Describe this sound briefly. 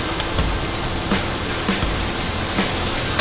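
A steady, high-pitched drone of summer insects, with faint scattered clicks and rustles from branches and wire being handled.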